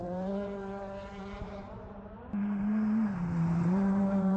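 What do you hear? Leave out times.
Rally cars at full stage pace on loose gravel, one after another: engines revving hard, dropping and rising again through gear changes and corners, with gravel hissing and spraying from the tyres.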